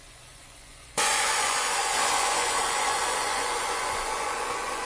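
Air suspension on an 8th-gen Honda Civic Si airing out: a loud hiss of air dumping from the bags starts suddenly about a second in and slowly fades as the car drops low.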